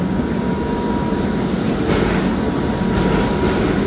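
Keihan 8000 series electric train pulling out after its doors close, giving a steady running noise of motors and wheels. A thin steady tone sounds over it and stops near the end.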